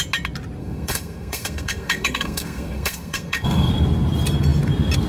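Hand hammer striking a billhook blade of leaf-spring steel on an anvil: quick, irregular runs of ringing metallic blows for about three and a half seconds. The blows then stop, leaving a steady low rumble.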